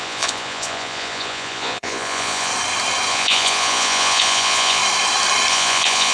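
Sesame-and-breadcrumb-coated fish frying in shallow oil in a nonstick pan. A steady sizzle builds about two seconds in, with a few sharp pops of spattering oil.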